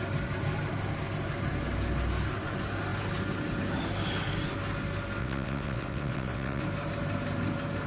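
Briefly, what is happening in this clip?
Electric diagonal vegetable slicing machine running, its motor humming steadily as vegetables are cut into slices.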